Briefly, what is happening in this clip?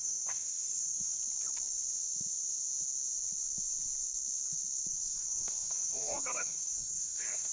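A steady, high-pitched insect chorus, one unbroken buzz that sets in abruptly and holds level throughout.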